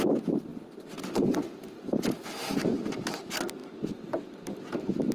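Irregular clicks, knocks and scrapes of hand tools: a socket on a breaker bar being fitted onto a bolt up in a car's wheel well.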